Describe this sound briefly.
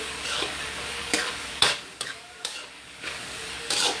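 Metal spatula scraping and clanking against a wok as gizzards and chilies are stir-fried, giving about nine irregular sharp clanks over a steady sizzle.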